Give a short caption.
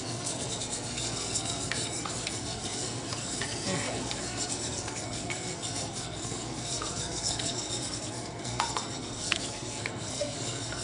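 Wire whisk beating eggs and water in a stainless steel frying pan: a steady, rapid ticking and scraping of the whisk's wires against the metal pan.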